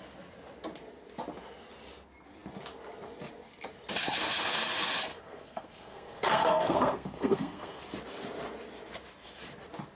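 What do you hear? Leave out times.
Milling machine spindle switched off and running down.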